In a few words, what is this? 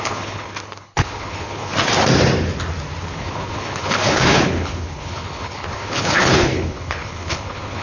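kick pad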